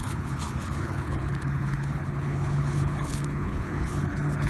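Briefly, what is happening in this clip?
Fingers sifting and crumbling a plug of loose soil, with a steady low hum underneath.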